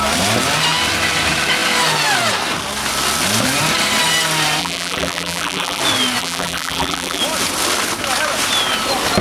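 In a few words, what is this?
engine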